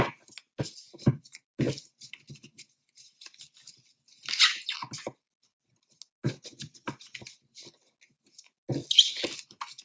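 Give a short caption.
A deck of tarot cards shuffled by hand: irregular papery rustles and flicks of the cards sliding over one another.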